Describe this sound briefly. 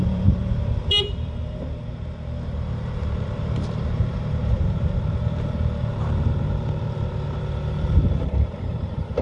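Bobcat S62 skid steer's diesel engine running while the machine manoeuvres and raises its loader arms and bucket, the engine note shifting up and down as it works.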